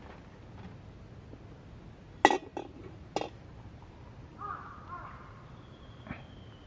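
Sharp clinks and knocks of camp cookware or gear being handled, four in all, with a short, rougher mid-pitched sound between them.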